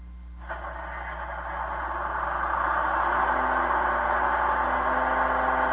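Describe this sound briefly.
An HO scale mechanical reefer's sound decoder plays a refrigeration genset through a Soundtraxx Mega Bass speaker. After two faint clicks.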